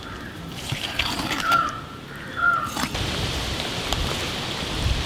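A few soft knife taps on a wooden chopping block while a tuna loin is sliced. About three seconds in, a steady watery hiss sets in, like rain falling.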